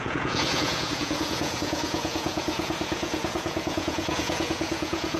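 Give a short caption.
Diesel engine running steadily, driving a circular saw blade that rips a coconut-palm log lengthwise, the engine's regular beat under the hiss of the blade in the wood.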